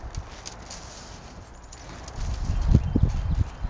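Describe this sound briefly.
Hard, dry propolis chunks clicking and rattling as they are picked off an aluminium tray and dropped into a small plastic bag.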